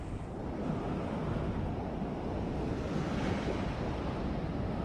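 Shallow surf rushing and foaming around the legs in the wash zone, swelling about two and a half seconds in as a wave surges through.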